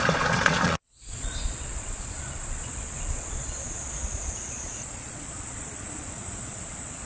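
After about a second of broad hissing noise and a sudden short drop-out, a steady high-pitched drone of insects sets in and holds, its pitch stepping slightly about four and a half seconds in.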